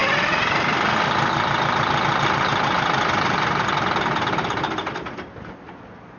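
Detroit Diesel 8V92 two-stroke V8 diesel running loud and steady, coming in abruptly, then winding down and stopping about five and a half seconds in.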